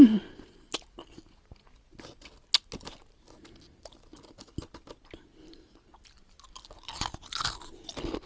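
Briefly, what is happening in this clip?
Close-up crunching and chewing of freezer frost, soft snow-like ice eaten by the pinch: irregular crisp crunches in clusters.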